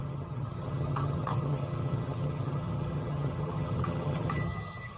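Microwave oven running with a steady hum that cuts off about four and a half seconds in, followed at once by a short end-of-cycle beep: the cook time is done. A couple of light knocks come early, and a sharp click comes just after the beep.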